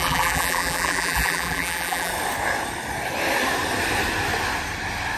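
ARRMA Typhon 6S electric RC buggies launching off the start on a dirt track: brushless motors whining and tyres rushing over the dirt, loudest at the launch and easing as they pull away.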